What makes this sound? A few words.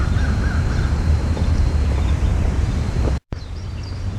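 bird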